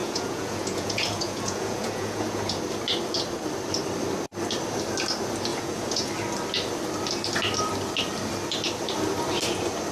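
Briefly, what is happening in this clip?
Batter-coated potato pakoras deep-frying in hot oil in a kadai on a low flame.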